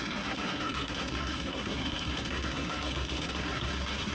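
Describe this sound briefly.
Floor-standing drill press running.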